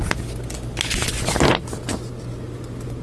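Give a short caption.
Paper pages of a model kit's instruction manual rustling and crackling as they are turned and handled, in two bursts.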